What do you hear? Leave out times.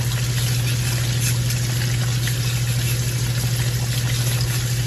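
A steady low hum.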